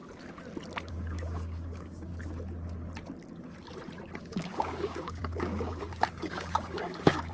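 Shallow lake water lapping and splashing in small irregular bursts around a landing net held in the water at a rocky shore, over a low rumble that comes and goes.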